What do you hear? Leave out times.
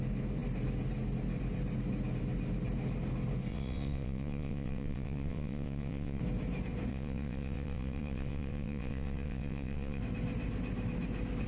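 Ship's heavy diesel engines running steadily under way.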